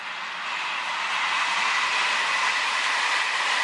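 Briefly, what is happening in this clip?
A train passing.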